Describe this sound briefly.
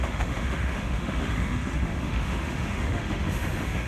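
Freight train of covered hopper cars rolling past at close range, steel wheels clattering over the rail joints in a steady, continuous stream.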